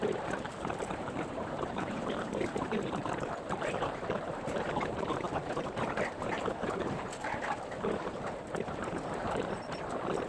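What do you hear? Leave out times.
Sped-up restaurant background sound: a dense, garbled, continuous wash of voices and noise.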